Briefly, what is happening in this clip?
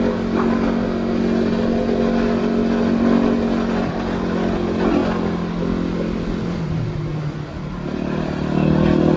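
Yamaha WR250R's 250 cc single-cylinder four-stroke engine running under way.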